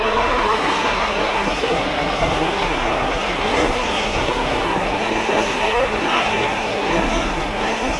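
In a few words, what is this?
jet engine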